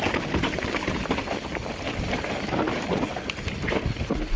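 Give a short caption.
Mountain bike riding fast down a dirt and gravel trail: tyre noise over loose stones and ground, with many short clicks and rattles from the bike, and wind rumbling on the microphone.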